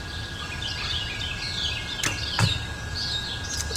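Bow shot: the bowstring snaps on release about two seconds in, and about a third of a second later the arrow strikes the target with a thud. Birds chirp throughout.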